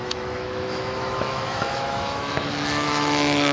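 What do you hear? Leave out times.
Nitro glow engine of a radio-controlled Christen Eagle biplane running steadily in flight.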